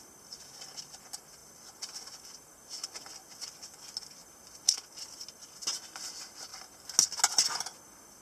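Handling noise from a black nylon knife sheath: scattered clicks of its plastic side-release buckle and rustling fabric as the flap is opened, with a denser burst of scraping and clicking near the end as the knife is pulled out.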